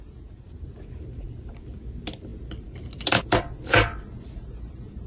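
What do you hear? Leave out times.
Mini neodymium magnet balls clicking and snapping together as slabs of them are handled, pulled apart and joined; sharp clicks come irregularly.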